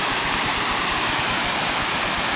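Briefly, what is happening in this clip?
Waterfall running high after heavy rain, its water pouring into a plunge pool in a steady rushing hiss that grows gradually louder.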